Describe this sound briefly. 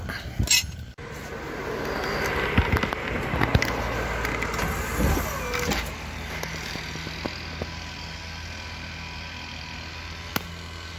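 A couple of sharp metallic clicks from a wrench on the tail lift's hydraulic cylinder rod.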